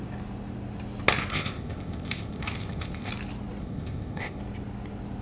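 Small black plastic hard case opened: a sharp plastic snap about a second in, a couple of quicker clicks right after, then scattered faint clicks and taps from handling, over near silence.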